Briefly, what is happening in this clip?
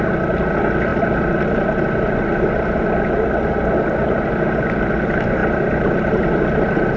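Underwater swimming-pool sound: a steady, muffled churning of water stirred by finning players, with a constant hum running under it.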